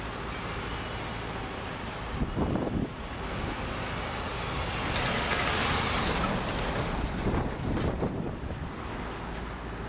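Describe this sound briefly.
Busy city street traffic.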